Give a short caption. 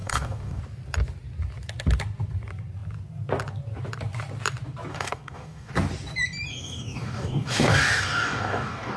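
Irregular thumps and clicks of footsteps and camera handling while walking down carpeted stairs, over a steady low hum.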